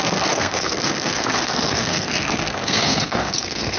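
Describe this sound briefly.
50p coins clinking against each other in the hand in a busy run of sharp clinks, with a plastic coin bag crinkling.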